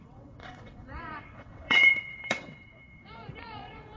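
A metal baseball bat hitting a pitched ball with a sharp ping about two seconds in, ringing for about a second, with a second knock half a second after the hit.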